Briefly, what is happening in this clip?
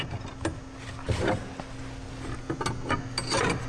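Steel wedge clamps (hairpins) clinking and knocking against snap ties and wooden 2x4 strongbacks as they are slid into place by hand: a few scattered metallic taps and knocks over a steady low hum.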